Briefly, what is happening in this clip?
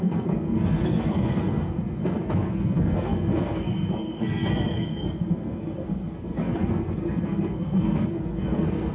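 Mumbai Monorail train running on rubber tyres along its elevated concrete beam, heard from inside the front cabin.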